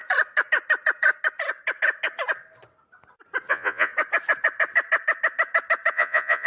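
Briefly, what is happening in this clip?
Three-year-old chukar partridge calling.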